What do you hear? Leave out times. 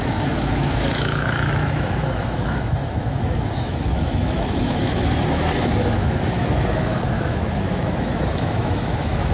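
Busy street traffic noise.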